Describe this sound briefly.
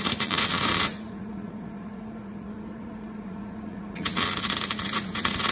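Electric arc welder crackling and sizzling as it welds a 3/8-inch steel brace onto the cracked frame of a snowcat.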